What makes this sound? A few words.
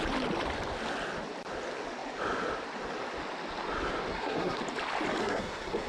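river water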